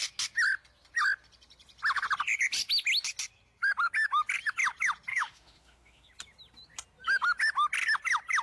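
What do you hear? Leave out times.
White-rumped shama (murai batu) singing.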